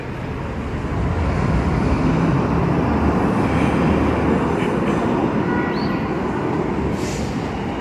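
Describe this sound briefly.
New York City subway train running along the track.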